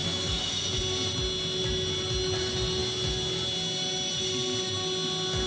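CNC router spindle running with a steady whine, over a regular low beat of about two thumps a second.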